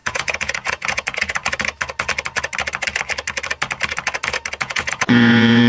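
Rapid typing on a computer keyboard: a fast, dense run of keystroke clicks. Near the end a steady, low, harsh buzzer tone starts.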